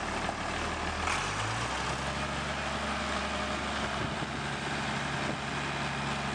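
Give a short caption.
International 806 tractor's six-cylinder diesel engine running steadily.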